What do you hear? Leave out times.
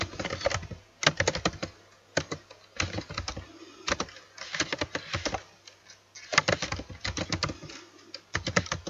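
Computer keyboard typing in quick, irregular runs of keystrokes broken by short pauses.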